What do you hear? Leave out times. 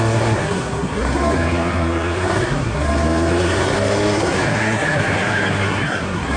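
Large Caterpillar wheel loader's diesel engine working as it dumps a bucket into a dump truck and backs off. The engine note shifts up and down several times as the load changes.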